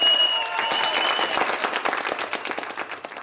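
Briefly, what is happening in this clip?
Recorded studio-audience applause with cheering, greeting a contestant's passing to the next stage of a talent show.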